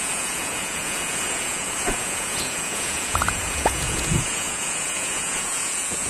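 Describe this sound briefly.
Hand-held angle grinder with a cutting disc running and sawing through a stone slab: a steady high whine over gritty cutting noise.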